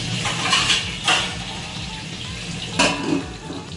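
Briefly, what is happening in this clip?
Stuffed ridge gourds sizzling in oil in a steel kadhai.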